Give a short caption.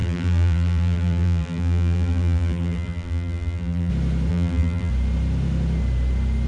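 Twin-turbo Nissan 350Z's V6 engine running, its note shifting up and down in steps.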